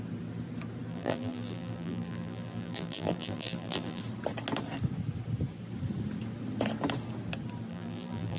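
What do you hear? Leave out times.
Chunky potting mix with orchid bark being scooped by hand from a plastic bag into a ceramic pot.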